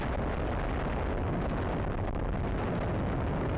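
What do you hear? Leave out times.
Wind rushing over the microphone of a bicycle-mounted camera while riding at race speed, a loud, steady roar of noise with the bike's tyre and road hum underneath.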